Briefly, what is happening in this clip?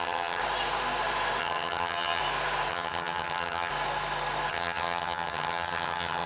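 Home-movie film projector running steadily, its motor and film transport making a continuous mechanical whir with a few steady tones.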